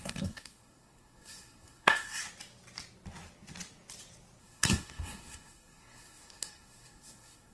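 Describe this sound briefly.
Baseball trading cards being handled and flipped through, with scattered sharp clicks of cards snapping against each other.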